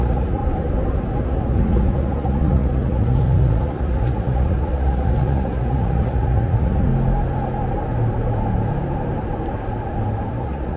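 Steady low rumble of city street traffic, with a constant hum above it.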